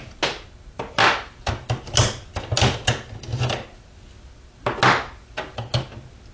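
Plastic ink cartridges being pulled one by one out of an Epson inkjet printer's print-head carriage: a string of short clicks and scrapes, with a pause of about a second in the middle.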